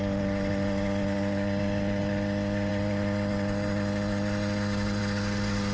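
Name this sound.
motorized bicycle engine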